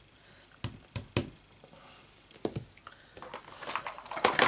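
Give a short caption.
Scattered sharp clicks and taps of a clear acrylic stamp block and rubber stamp being picked up and handled on a craft mat.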